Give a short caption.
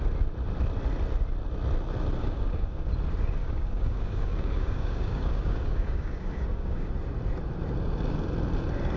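A Chinese-made motorcycle's engine pulling away and accelerating through the gears.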